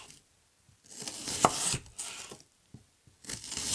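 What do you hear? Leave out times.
Kitchen knife slicing through a log of homemade chicken salami on a wooden cutting board.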